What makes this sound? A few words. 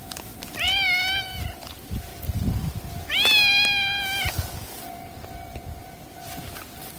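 cat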